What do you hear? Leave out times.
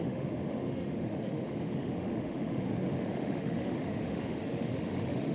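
Ocean surf: a continuous low rumble of waves breaking and washing up a sandy beach.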